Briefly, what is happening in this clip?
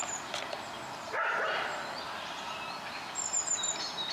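Small birds chirping and calling on and off, short high notes scattered throughout.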